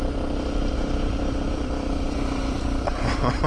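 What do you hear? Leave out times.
Motorcycle engine running steadily while the bike is ridden along a gravel road.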